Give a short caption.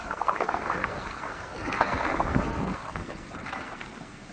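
Kayak paddle strokes: the blade dipping and pulling through the water with uneven splashing.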